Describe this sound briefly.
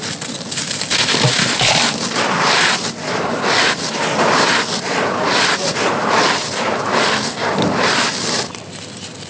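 Soft, dry sandy cement blocks crumbling between bare hands: dense, irregular gritty crunching as grit and powder fall onto a heap of dust.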